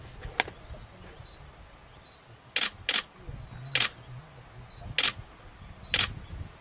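Camera shutter clicking: six single shots at irregular intervals. A faint one comes about half a second in, then five sharper ones follow over the next few seconds, roughly a second apart.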